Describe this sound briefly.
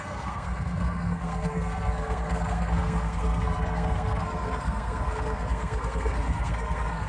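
Boat engine running steadily, a low drone with a constant hum over a rushing noise.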